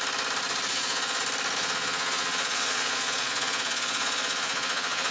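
Power hammer pounding a steel panel in a rapid, steady run of strokes, shrinking the outer flange of a wheel-well section.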